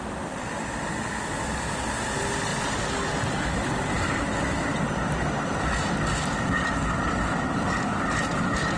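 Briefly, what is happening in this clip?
Oslo SL95 articulated tram passing close as it rounds a curve, its wheels giving a high, steady squeal over the running noise.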